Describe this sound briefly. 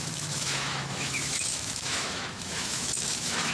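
Dry clumps of sand crushed and crumbled by hand, giving a run of gritty crunching and crackling.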